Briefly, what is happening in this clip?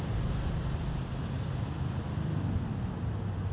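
A boat's outboard motor running steadily while the boat is under way, with wind and water rushing past.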